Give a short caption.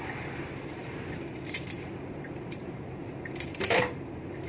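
Kitchen scissors snipping the shell edges off raw mantis shrimp, as scattered crisp clicks over a steady low hum.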